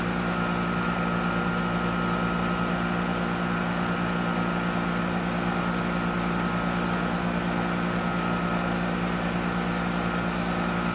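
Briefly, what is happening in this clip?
A large engine running steadily at constant speed: a low, even drone with a faint higher tone that comes and goes.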